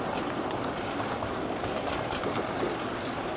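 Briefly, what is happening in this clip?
1/8th-scale ride-on miniature train running along its track at its top speed, a steady running noise with irregular clicking of the wheels over the rails.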